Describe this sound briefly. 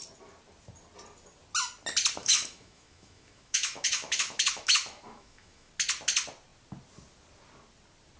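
Great Dane nosing and licking at close range: a scattered string of small wet clicks and squeaks.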